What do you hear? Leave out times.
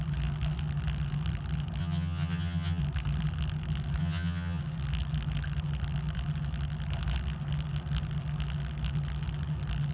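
Bicycle rolling along a paved trail: a steady rumble of tyres on asphalt.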